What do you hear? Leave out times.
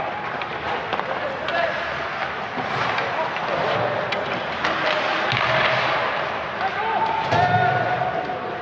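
Ice hockey play: skate blades scraping the ice, with many sharp clacks of sticks and puck scattered throughout, and brief shouts from players.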